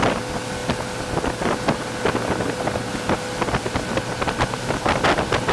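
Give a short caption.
Motorboat engine running steadily at towing speed, under the rush of the churning wake and wind buffeting the microphone, which swells louder several times.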